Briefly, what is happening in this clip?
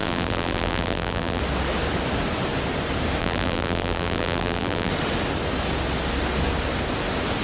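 Fast passenger ferry's churning wake rushing loudly, with wind on the microphone.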